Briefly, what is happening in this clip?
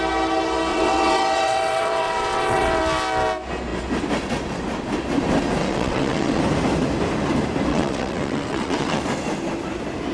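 Air horn of a Norfolk Southern EMD SD70ACE diesel locomotive sounding the grade-crossing signal: long, long, short, long, a loud chord of several notes. After the last blast the locomotive and a string of gondola cars roll past close by, wheels clacking over the rail joints.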